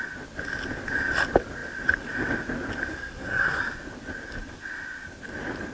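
A climber's breathing and movement on rock, with a sharp knock about one and a half seconds in, over a steady high buzz that pulses on and off.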